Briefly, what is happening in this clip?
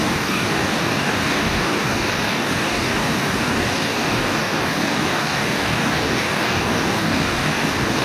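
Steady rush of the Brooks River's fast water churning into white foam, an even, unbroken sound with no separate splashes standing out.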